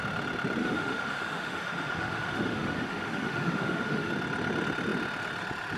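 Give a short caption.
Kubota M6040SU tractor's diesel engine running, its note swelling and dipping unevenly rather than holding a steady idle.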